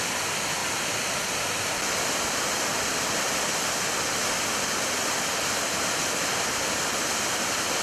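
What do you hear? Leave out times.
Waterfall.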